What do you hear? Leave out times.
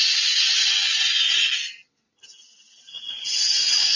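Wood-turning gouge cutting a spinning wooden blank on a lathe.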